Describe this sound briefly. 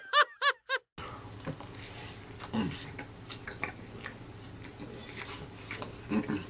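Close-up chewing of a crispy fried chicken sandwich.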